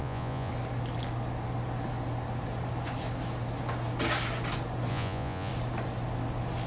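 Hands squishing and kneading a wet flour-and-water mix in a glass bowl, giving a few short rustling squelches, the loudest about four seconds in. A steady low hum runs underneath throughout.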